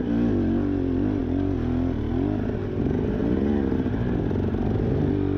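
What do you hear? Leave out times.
KTM 300 two-stroke dirt bike engine at low revs, the throttle worked on and off so the pitch keeps wavering up and down while crawling over rough ground.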